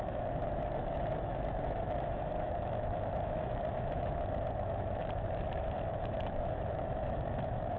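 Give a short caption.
Motorcycle engine running steadily under way, heard from on the moving bike with road and wind noise.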